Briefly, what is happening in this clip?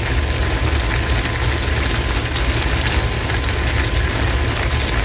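Cut corn simmering in butter and water in a skillet, bubbling with a fine, steady crackle, over a steady low mechanical hum.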